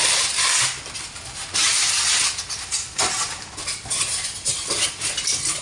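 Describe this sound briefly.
Hands rustling and crinkling paper and plastic packing while pulling it out of a cardboard box, in irregular bursts.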